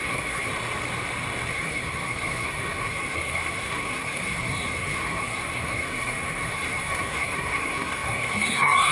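Steady rush of whitewater pouring over a river ledge into a standing wave. Near the end comes a single short, high tone, louder than the water.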